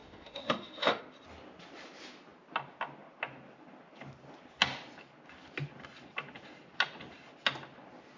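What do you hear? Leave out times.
Baxter Performance oil filter adapter being turned by hand into the engine's oil filter housing.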